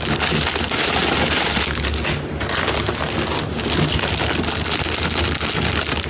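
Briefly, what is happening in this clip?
Packaging being crinkled and torn open during unboxing.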